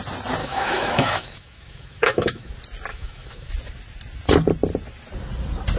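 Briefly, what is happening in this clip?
Kitchen knife cutting and scraping raw sturgeon on a plastic sheet laid over a wooden board: scattered sharp knocks of the blade on the board, with stretches of scraping and plastic rustling.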